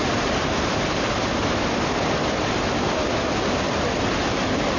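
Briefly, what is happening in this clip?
A rain-swollen mountain stream pouring over a wide weir and churning through the rocky rapids below: a steady, unbroken rush of water.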